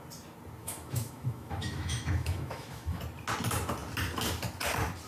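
A cat's claws scratching a corrugated cardboard scratcher bowl: a few separate scrapes at first, then a quick run of strokes about three seconds in.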